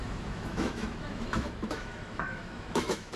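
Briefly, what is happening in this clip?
Steady low rumble of a commercial kitchen.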